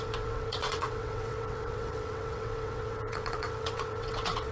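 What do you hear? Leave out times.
Typing on a computer keyboard: several bursts of rapid keystrokes with pauses between them, over a faint steady hum.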